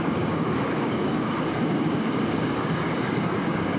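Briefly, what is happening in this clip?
Loaded container wagons of a long freight train rolling past close by: a steady rumble of steel wheels on rail that holds at one level.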